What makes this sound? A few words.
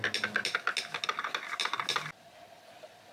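spoon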